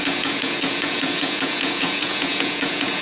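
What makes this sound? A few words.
tapping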